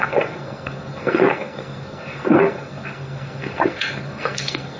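A person gulping down a thick drink: three swallows about a second apart, the third the loudest, then a few faint clicks.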